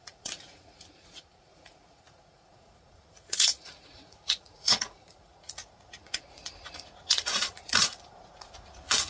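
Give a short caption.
Irregular sharp clicks and snaps of small plastic microwave micro switches being taken apart by gloved hands, with parts tapping on the metal benchtop.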